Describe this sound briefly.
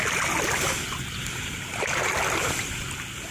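Wading through shallow floodwater.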